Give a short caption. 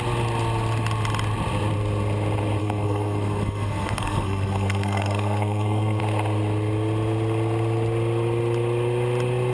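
BMW K1300R inline-four engine running under way, heard from the rider's position, with steady wind noise.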